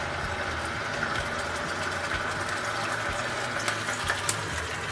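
Ground onion paste sizzling in hot oil in a nonstick frying pan, a steady hiss, with a few sharp ticks about four seconds in.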